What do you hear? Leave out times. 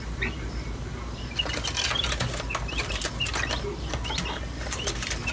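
Small fledgling songbirds fluttering their wings and moving about, with short high chirps here and there.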